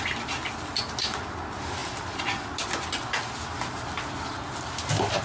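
A litter of puppies scrambling and playing around a person on a kennel floor: scattered light clicks, taps and scuffles from paws and claws, with one short low sound about four and a half seconds in.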